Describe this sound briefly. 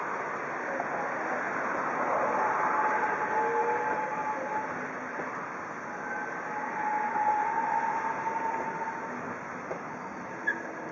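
Red DB regional train with double-deck coaches rolling past close by: a steady rush of wheels on rail.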